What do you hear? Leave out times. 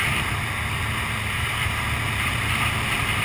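Mini jet boat's engine running on the river, its pitch dropping and climbing back several times as the throttle eases and opens.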